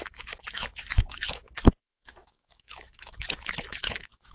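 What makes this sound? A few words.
dog chewing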